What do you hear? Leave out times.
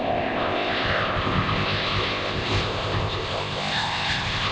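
Cessna 414's twin piston engines and propellers on landing approach, growing louder as the plane flies low past and flares over the runway, the engine tone dropping in pitch as it goes by.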